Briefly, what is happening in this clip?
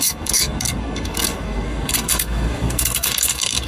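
Die-cast metal gumball machine worked by hand: a run of sharp metallic clicks and clacks from its coin-and-knob mechanism as the knob is turned to release a gumball.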